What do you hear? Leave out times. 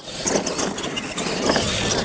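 R/C monster truck driving over dirt.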